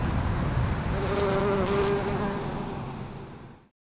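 Bumblebee buzzing as it forages on ling heather flowers, a steady hum that swells about a second in and then fades out near the end.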